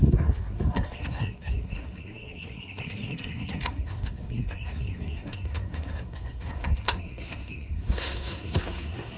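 Light clicks and taps of thin wire being bent and twisted around the steel tubes of a farm gate while garden netting is fastened to it, over a low outdoor rumble. A faint, high, wavering call repeats for a few seconds near the start.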